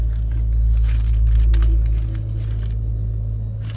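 White bakery tissue paper crinkling and rustling around donuts being handled, in irregular crackles over a steady low rumble.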